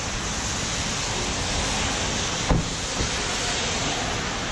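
Steady hiss of rain on the wet street. A single sharp thump about two and a half seconds in as a car door is shut.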